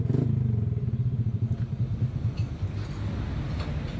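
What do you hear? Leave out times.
Small motorcycle's engine running as it rides.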